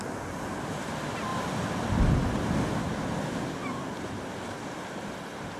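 Steady sea surf and wind noise on the microphone, with a louder low surge of wind or wave about two seconds in.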